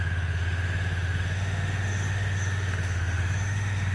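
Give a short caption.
Honda Africa Twin's parallel-twin engine running at low revs as the loaded motorcycle is ridden slowly up a rutted dirt slope.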